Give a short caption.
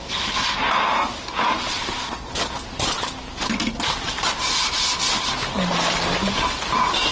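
Table top being wiped down with a cloth: a run of irregular rubbing swishes, with a few light knocks.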